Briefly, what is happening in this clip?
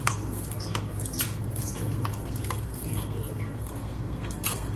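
A person eating rice and curry, with close, wet chewing, smacking and squishing sounds and many small irregular clicks, over a steady low hum.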